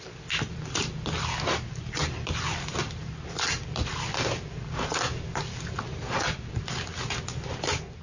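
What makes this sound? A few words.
slime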